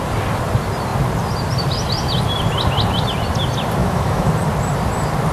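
Steady rush of autobahn traffic noise. A small bird sings a short phrase of quick high chirps over it from about a second in.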